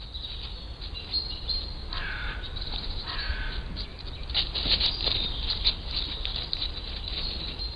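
Two faint, harsh animal calls, each about half a second long, a little over one and a half seconds in and again a second later, over a low rumble and scattered faint ticks.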